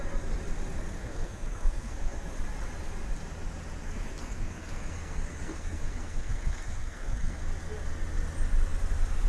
Gravação feita as 11h, com um Tascam iM2 e iphone. Recorded using a Tascam Im2 and iphone.
Campinas - SP, Brazil, 17 June 2015